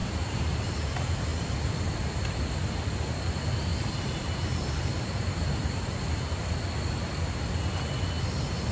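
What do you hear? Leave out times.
Steady forest riverside ambience: a constant rushing hiss of flowing water with a thin, unbroken high insect drone and scattered faint chirps.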